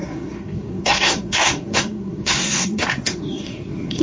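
Sucking and slurping on a sour ice lolly held to the lips: about five short, squeaky bursts between one and three and a half seconds in. A faint steady hum runs underneath.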